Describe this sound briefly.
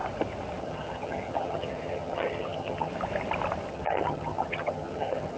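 Water splashing as fish are released from a keepnet into the river.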